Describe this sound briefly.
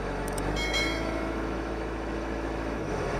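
Recorded truck engine sound playing in a loop.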